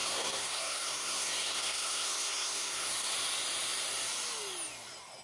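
DeWalt angle grinder with a wire wheel running at full speed, wire-brushing slag off a 7018 stick weld pass on a steel plate. About four and a half seconds in it is switched off and winds down with a falling whine.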